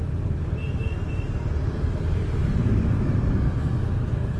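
Busy town traffic heard while riding through it: a steady low rumble of engines, with a short high-pitched tone about a second in.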